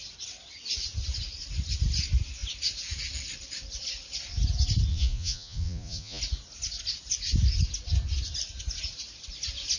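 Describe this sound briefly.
Small birds chirping continuously.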